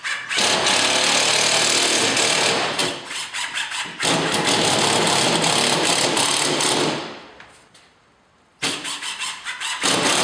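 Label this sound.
screw gun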